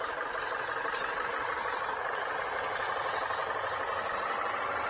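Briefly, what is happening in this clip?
Radio-controlled model trucks driving, giving a continuous engine-like drone whose pitch swings up and down.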